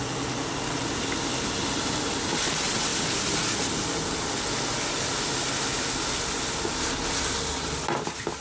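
Silkworm pupae sizzling steadily as they dry-roast in a stainless steel pan, a little louder about two and a half seconds in. Near the end come two sharp knocks.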